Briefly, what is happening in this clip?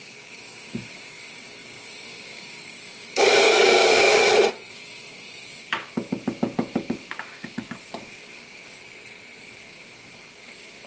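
Preparing a shot at a La Pavoni lever espresso machine.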